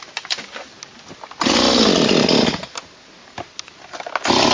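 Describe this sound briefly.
A few faint knocks.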